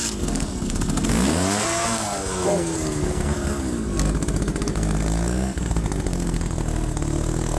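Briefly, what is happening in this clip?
Trials motorcycle engine revving up and down as the bike climbs a rocky trail, heard close from on the bike.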